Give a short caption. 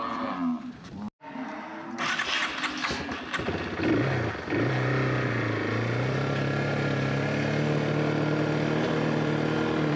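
Cattle mooing repeatedly as they stand bunched in a yard.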